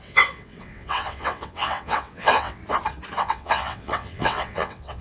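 Spoon scraping and stirring in a stainless steel bowl, working hot ghee into a ground roasted-gram and sugar powder. Faint, quick rasping strokes, about four a second.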